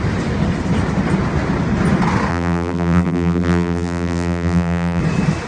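Loaded car-carrier freight wagons running past on the track: a steady noise of wheels on rail with a few faint clicks.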